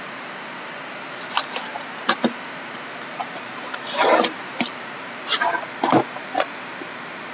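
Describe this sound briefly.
Shrink-wrapped cardboard card boxes being handled and set down on a wooden table.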